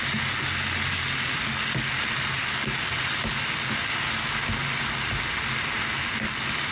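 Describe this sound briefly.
Minced meat (kefta) and chopped leeks, onions and peppers frying in a large pan with a steady sizzle. A handful of sharp clicks from the utensil knocking against the pan break through it.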